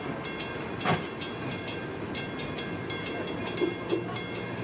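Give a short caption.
Steam excursion train rolling by on the rails.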